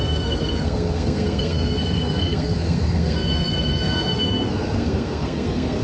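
Train running with a steady low rumble, its wheels squealing on the rails in three long high-pitched squeals, each about a second and a half.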